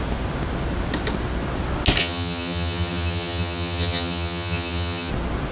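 A few faint, separate computer mouse and keyboard clicks: a pair, then a single sharper click, then another pair.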